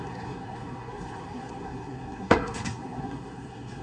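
Cookware knocking: one sharp clink about two and a half seconds in, followed by a few lighter knocks, over a steady low hum.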